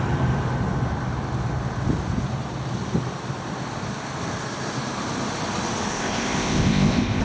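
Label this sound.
truck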